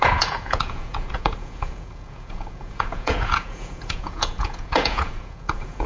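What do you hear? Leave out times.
A small screwdriver prying the fasteners and plastic wire cover loose from a motorcycle frame.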